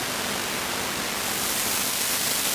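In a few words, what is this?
static noise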